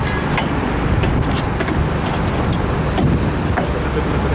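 Irregular sharp metallic knocks and clicks, several a second, from a hammer working the hot riser and slag of a freshly poured thermite rail weld. Under them runs a steady low rumble like a running engine.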